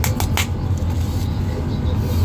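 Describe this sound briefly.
Hard plastic toy figures and a clear plastic blister tray being handled.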